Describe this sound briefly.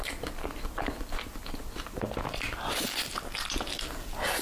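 Close-miked mouth sounds of eating a spoonful of cake: a run of quick wet clicks and crunches as it is bitten and chewed.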